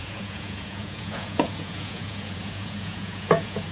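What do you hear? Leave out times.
Freshwater eel pieces sizzling in a hot wok while a wooden spatula stirs them.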